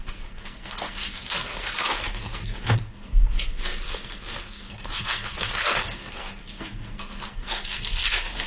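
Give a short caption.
Foil wrapper of a hockey trading card pack being torn open and crinkled by hand, an irregular run of crackles and short rips.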